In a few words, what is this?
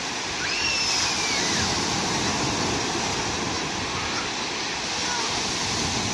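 ocean waves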